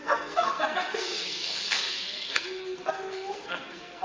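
Indistinct talk from a small group of people, with light chuckling.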